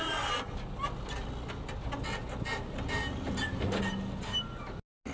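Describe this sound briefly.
Wheel loader's diesel engine running under load.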